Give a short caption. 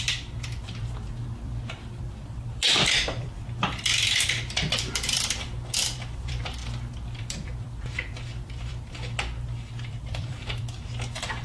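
Hand tools clicking, clinking and scraping on metal while an access plug is unscrewed from a 4.7L V8 engine to reach the upper chain tensioner bolt.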